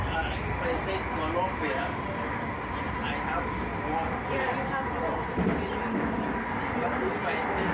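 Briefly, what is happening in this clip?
SkyTrain car running on its rails: a steady rumble of wheels and track noise with the whine of its linear induction motors.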